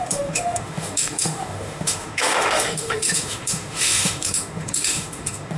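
Cookware clatter: a wooden spatula scraping and knocking as curry is served from a kadai into a serving bowl, with one loud metal clank a little under two and a half seconds in.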